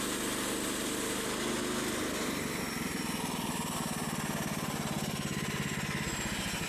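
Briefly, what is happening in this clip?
Woodland Mills HM126 portable bandsaw mill running with its gas engine at speed, cutting a black walnut round.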